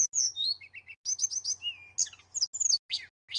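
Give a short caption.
Male tledekan gunung, a blue flycatcher, singing loudly: a fast, varied string of high-pitched whistles and sharp chirps with hardly a pause.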